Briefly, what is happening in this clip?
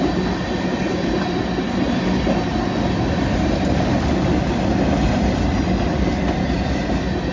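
Cars of a long mixed freight train rolling steadily past close by, steel wheels rumbling on the rails.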